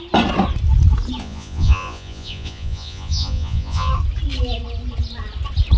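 Domestic hens clucking on and off, with small birds chirping and a low uneven rumble underneath.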